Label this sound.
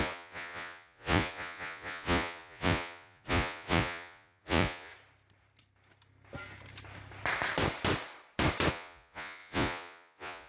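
pistol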